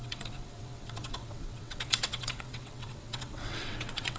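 Computer keyboard being typed on: a run of quick, irregular key clicks over a low steady hum.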